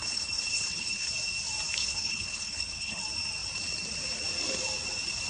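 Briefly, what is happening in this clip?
Insects droning: a steady, high-pitched, unbroken buzz holding the same pitch, with faint scattered small rustles beneath.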